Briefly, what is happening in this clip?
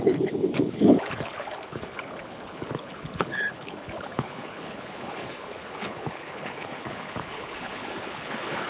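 River water rushing past a drifting boat over a rippled stretch of river.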